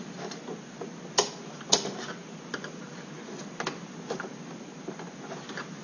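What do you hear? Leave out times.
Irregular small plastic clicks and taps as a thin steel pick, cut down from an engine oil dipstick, is worked around the pressure tabs holding an instrument cluster's circuit board onto its pins. The clicks come singly and in short runs.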